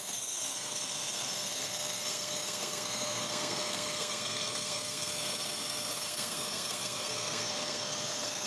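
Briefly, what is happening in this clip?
Fakir Darky Comfort 2-in-1 800-watt corded stick vacuum running steadily as it sucks crumbs up from a rug: a constant rushing noise with a steady whine.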